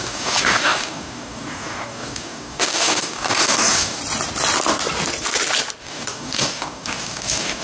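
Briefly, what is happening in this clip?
Cardboard box and plastic wrapping being handled and pulled open: crinkling and rustling in irregular bursts.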